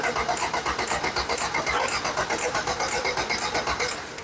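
Starter motor cranking the freshly overhauled Maruti Ciaz 1.3-litre diesel engine: a steady rhythmic beat of about five to six compression strokes a second. The cranking stops about four seconds in without the engine catching, as the rebuilt diesel is reluctant to start.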